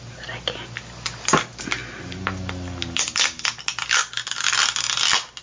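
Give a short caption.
Packaging of a loose setting powder being opened by hand: scattered clicks and taps.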